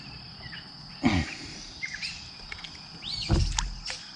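Riverside ambience: a steady high insect drone with scattered bird chirps. A short low falling sound comes about a second in, and a knock with rustling about three and a half seconds in.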